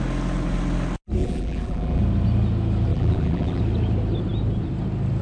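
Motorboat engine running steadily under way, a low drone. The sound drops out for an instant a little over half a second in, then returns with a slightly deeper, stronger drone.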